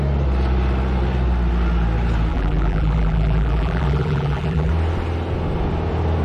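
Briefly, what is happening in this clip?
Jeep engine running under load as the vehicle climbs a steep dirt track, its low note stepping up and down in pitch a few times.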